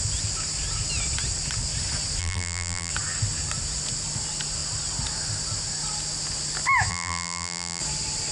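Wild outdoor ambience with a steady high insect drone, and about six and a half seconds in one short, loud animal call that falls in pitch.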